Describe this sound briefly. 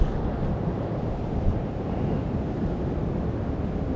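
Steady wind buffeting the microphone over ocean surf, with a few low knocks.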